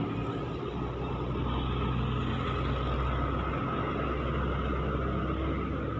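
Road traffic: diesel box trucks and motorcycles passing, a steady low engine rumble.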